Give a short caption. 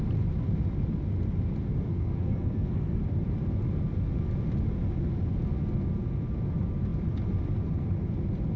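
Steady cabin noise inside a Boeing 777-300ER on its landing approach: the low, even rumble of its GE90-115B engines and airflow over the fuselage.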